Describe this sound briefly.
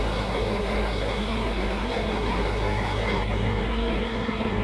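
Propeller motor of an RC Extra 300S aerobatic model plane at high power through takeoff and climb, heard from on board: a steady whine whose tones slowly fall, over heavy wind rumble on the onboard microphone.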